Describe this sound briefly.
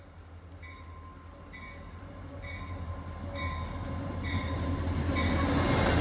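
Norfolk Southern diesel locomotive running light, approaching and passing close.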